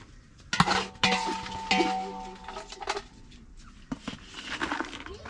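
Spatula scraping and knocking against a metal bowl and an aluminium cooking pot while dried dagaa fish are scooped across. There are four sharp clinks, each leaving a brief metallic ring.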